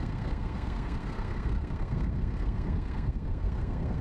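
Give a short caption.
Vintage Massey Ferguson tractor engine running steadily under load, pulling a mounted plough through grassland.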